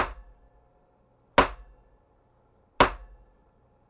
Sound effects > Objects / House appliances
OBJMisc-Blue Snowball Microphone, CU Gavel, Hits, Auction, Judge, Courtroom Nicholas Judy TDC
Blue-brand, courtroom, foley, gavel, hit, judge